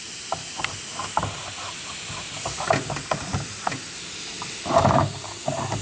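Light clicks and taps of a worn metallic brake pad and small tools being handled on a workbench, over a steady background hiss, with a brief louder clatter and rustle about four and a half seconds in.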